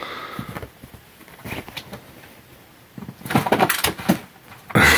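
Kittens' paws scampering and hopping on a cloth bedspread: soft, scattered pattering and rustling, busiest from about three and a half to four and a half seconds in.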